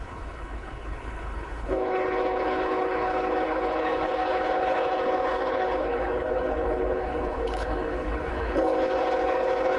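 Approaching locomotive sounding its air horn, several notes at once: a long blast starting about one and a half seconds in, a brief break, then a second long blast near the end, over a low rumble.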